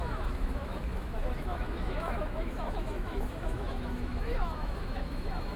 Xujiahui, Shanghai - walk into the Mall
From the street to go into the shopping center, Traffic Sound, Crowd, Binaural recording, Zoom H6+ Soundman OKM II